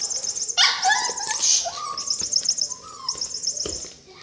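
Chihuahua yipping and barking excitedly, most in the first two seconds, while jumping up for a toy. Short bursts of high warbling chirps come and go over it.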